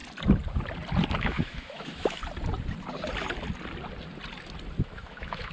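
Water slapping and splashing irregularly against a boat's hull, with wind buffeting the microphone in low rumbles. The sound cuts off abruptly near the end.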